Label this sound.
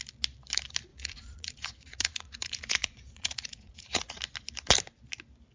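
booster pack wrapper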